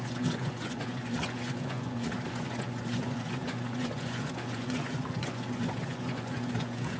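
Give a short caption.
Magic Chef 20-pound compact top-load washer in its wash agitation: the motor hums steadily while water sloshes in the tub with the small load.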